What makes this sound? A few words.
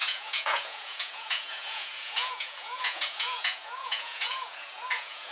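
spoon and plate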